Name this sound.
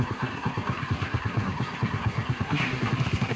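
motorcycle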